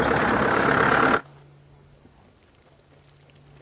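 Safari vehicle driving, a steady rush of engine, road and wind noise that cuts off abruptly about one and a half seconds in. After that there is near silence with only a faint, steady low hum.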